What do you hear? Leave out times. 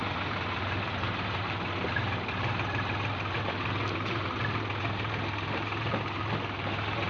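Swaraj 834 XM tractor's three-cylinder diesel engine running steadily at an even, low speed as the tractor drives along.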